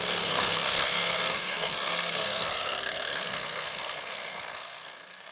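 Reciprocating saw fitted with a Starrett King-Cut fire and rescue blade cutting into a car at the windshield edge: a loud, steady harsh cutting noise over a low motor hum. It fades over the last couple of seconds and cuts off abruptly near the end.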